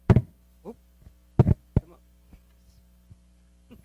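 Steady electrical mains hum from the church sound system, broken by sharp knocks of microphone handling noise: one near the start and a close group of three around one and a half to two seconds in.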